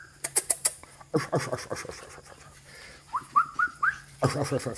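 A person whistling short rising notes to call puppies to follow: one or two at the start and a quick run of four about three seconds in, with a few sharp clicks in between.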